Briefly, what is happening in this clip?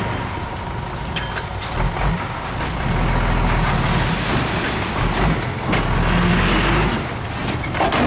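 Heavy diesel earthmoving machine working.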